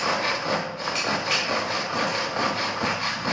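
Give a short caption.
Handsaw cutting through a wooden board with repeated back-and-forth strokes, the teeth rasping through the wood at an even pace.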